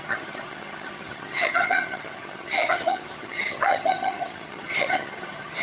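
A woman laughing helplessly while being tickled: about five bouts of high-pitched giggling, each a quick run of short pulses, the loudest about three and a half seconds in.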